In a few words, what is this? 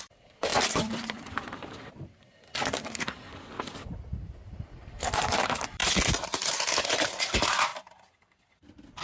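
objects crushed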